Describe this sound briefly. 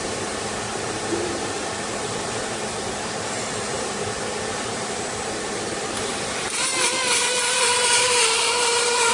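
Steady machine hum and hiss from a robotic welding workstation.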